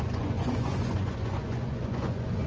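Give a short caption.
Homemade barbecue sauce of melted butter, onions and sauce simmering in a saucepan on a gas stove: a steady hiss with faint ticks.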